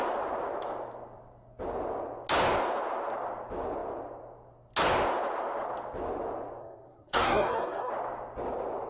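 Four 9mm handgun shots firing Ammo Inc. Streak glow-in-the-dark rounds, about two and a half seconds apart, each with a long echoing tail in an indoor range. Quieter bangs fall between them, along with short, high metallic rings.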